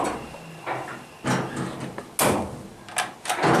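Metal doors in an elevator cab knocking and clicking, with one sharp clack about two and a half seconds in, then a louder sliding sound near the end.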